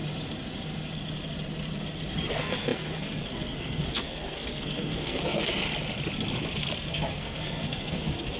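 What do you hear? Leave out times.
Hooked mahi-mahi thrashing at the surface beside the boat: several short splashes of churned water.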